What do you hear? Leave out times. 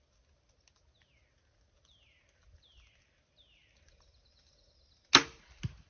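A compound bow is shot off a hinge release.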